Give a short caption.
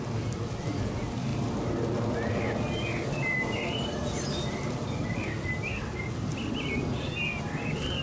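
Small garden birds chirping.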